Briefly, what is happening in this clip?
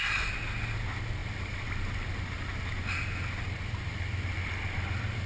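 Water rushing and lapping along a kayak's hull as it moves, under a steady low rumble of wind on the microphone, with a few short splashes against the hull.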